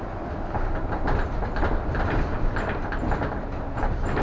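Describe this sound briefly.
Interior of a moving city bus: a steady low rumble from the drive and road, with frequent irregular rattles and knocks from the body and fittings.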